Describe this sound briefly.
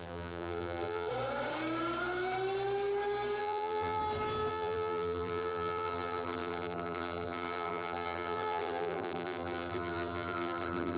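Tulum bagpipe starting up: a single reedy note that slides up in pitch as the bag fills.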